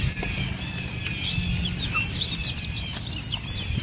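Young chickens peeping and chirping, many short high notes scattered throughout, over a faint low steady hum.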